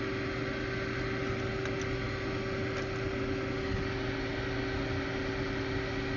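Dell OptiPlex 780 desktop computer running: a steady whirring hum from its cooling fans and spinning hard drive, with a faint click or two. The machine is powered up but stuck without completing POST, which the owner puts down to it being cold and unused for months.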